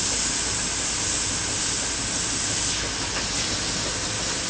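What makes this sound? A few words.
airbrush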